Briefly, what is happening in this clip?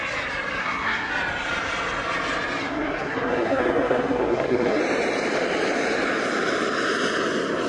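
JetCat P200 model turbine engine of a 24 kg Mirage 2000 jet model running at high power through its take-off run and climb.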